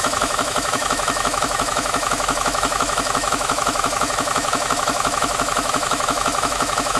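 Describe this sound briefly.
Portable high-pressure PCP air compressor running steadily with a rapid, even pumping beat as it charges an air rifle's reservoir toward about 280 bar.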